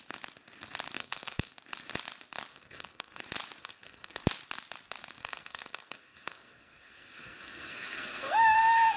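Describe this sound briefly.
Ground fountain firework.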